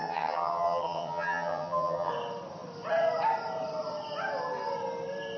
2017-02-08 Dumaguete 1115pm
Recorded with an iPhone in Dumaguete, Philippines. Evening ambiance in the suburbs, particularly of dogs.